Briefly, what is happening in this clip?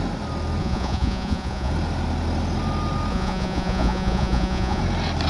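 JCB 3DX backhoe loader's diesel engine running under load as the front bucket pushes and carries soil. The engine speed rises and falls as it works.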